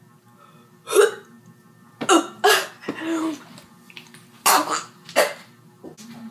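A girl gagging and retching at the taste of food, in a series of about six short, sharp heaves.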